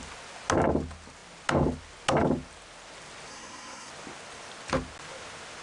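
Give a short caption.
Meat cleaver chopping through roast lamb on a steel board.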